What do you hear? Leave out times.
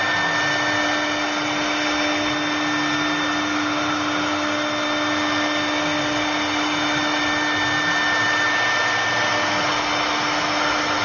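CNC router spindle running with a steady high whine while its cutter engraves lines into a wood board. Underneath, a lower drive whine keeps rising and falling in pitch as the head traces the curves of the design.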